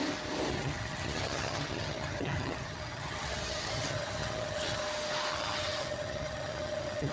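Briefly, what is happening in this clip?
Bagless canister vacuum cleaner running steadily with a constant whine over its rushing air, its floor brush pushed across a laminate floor.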